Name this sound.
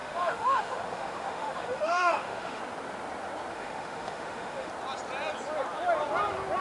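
voices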